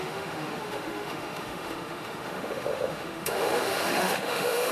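Small electric motor and gearing of a model diesel locomotive whirring as it runs along the track, wheels rattling on the rails. It gets clearly louder about three and a half seconds in as the locomotive passes close by.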